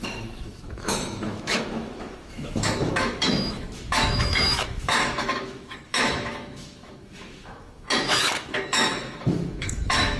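Irregular metal clanks and knocks of heavy parts being handled and fitted together: a dozen or more sharp strikes spread unevenly, with a quieter stretch about six seconds in.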